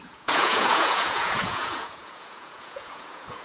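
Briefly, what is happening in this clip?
Small sea waves breaking and washing over rocks and pebbles at the shoreline, coming in several surges of hissing wash.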